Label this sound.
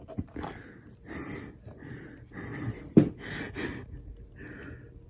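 dog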